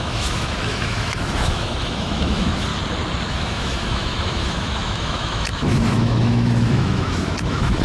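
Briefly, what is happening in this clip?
Steady outdoor background noise with a low rumble, like distant traffic and wind, broken by a few sharp clicks and knocks.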